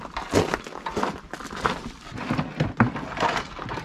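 Hands working the wire connections and sliding plastic heat-shrink tubing over them: irregular crinkling, rustling and small clicks.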